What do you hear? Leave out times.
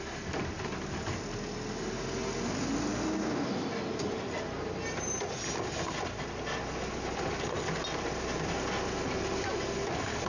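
Diesel engine of a McNeilus front-loader garbage truck with a Curotto Can automated arm, revving up repeatedly as the hydraulic arm lifts and empties curbside carts. Sharp clanks and bangs come as the carts are slammed and shaken.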